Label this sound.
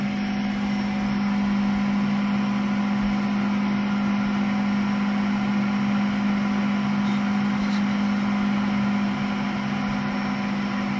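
3D printer fan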